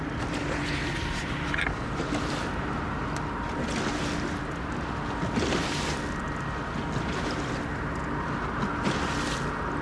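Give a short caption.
Small fishing boat running under motor across choppy water: a steady engine and water rush with wind on the microphone, and a few splashes as the hull meets the waves.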